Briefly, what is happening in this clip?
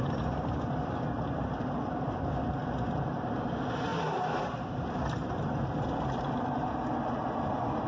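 Steady engine and road noise inside a pickup truck's cab while it drives along a paved road.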